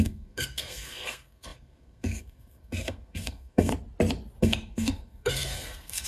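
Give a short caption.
Metal palette knife scraping thick watercolor paint off its blade against the rim of a plastic bottle, in many short, irregular strokes with a few longer scrapes.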